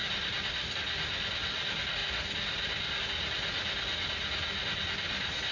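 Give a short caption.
SB7 spirit box sweeping through radio stations, giving a steady hiss of static, with three sharp clicks.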